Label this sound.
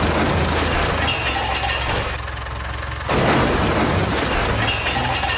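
tractor engine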